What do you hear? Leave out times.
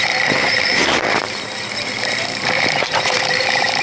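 A drinking glass being moved and set down on the floor.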